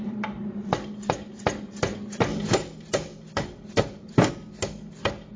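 A rubber mallet knocking on a steel bolt used as a punch, driving the lower shock-mount pin out of a 1987 Yamaha TW200's rear suspension: a steady run of sharp blows, about two or three a second.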